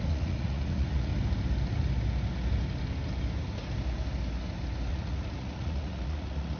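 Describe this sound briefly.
Low, steady rumble of road vehicle engines as a slow line of vehicles led by a fire engine approaches.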